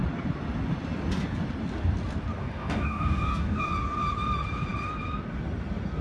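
A train running on the line: a steady low rumble with two sharp clicks, then a high steady tone for about two seconds from the middle.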